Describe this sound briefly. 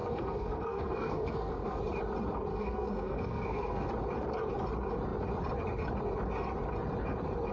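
Peckett industrial steam locomotive under way, heard close up from its coal bunker: a steady, loud rumble and hiss of the engine and train running, with no distinct beat.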